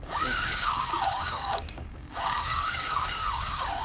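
Spinning reel being cranked to retrieve line with a hooked fish on, its gear whine wavering up and down with each turn of the handle, in two spells with a short pause between, over low wind rumble on the microphone.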